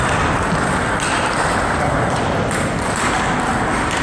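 Table tennis ball striking bats and table during a rally: sharp clicks a second or so apart, over the steady noise of a busy hall.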